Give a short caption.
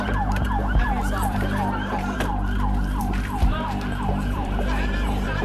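Ambulance siren wailing in rapid rising-and-falling sweeps, heard from inside the moving ambulance over the steady drone of its engine.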